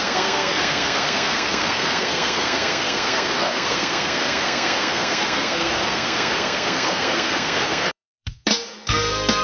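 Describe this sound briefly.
Glacial river water rushing in whitewater through a narrow rock gap under a natural stone arch: a steady, even rush of water noise.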